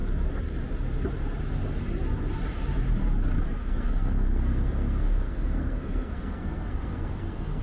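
City street traffic noise, with a small hatchback car passing close by and swelling to the loudest point about halfway through before fading. A single short click comes just before the car passes.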